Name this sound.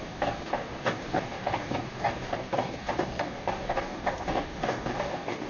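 rain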